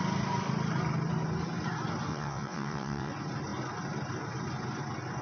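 A steady, low engine drone like a motor vehicle idling, with no knocks or taps standing out.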